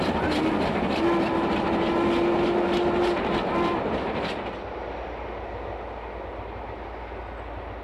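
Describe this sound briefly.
Steam-hauled train passing close at speed behind two double-heading steam locomotives: a loud rumble builds up, with rapid clicks of wheels over rail joints and a held tone late in the pass.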